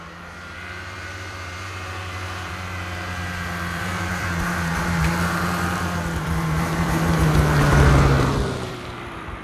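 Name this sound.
vehicle engine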